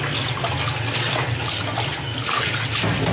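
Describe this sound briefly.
Tap water running into a stainless-steel kitchen sink while dishes are washed by hand, with occasional clinks of steel spoons, plates and pots knocking together.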